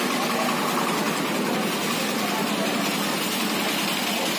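Steady hum of engines and traffic with faint, indistinct voices: the background din of a street market.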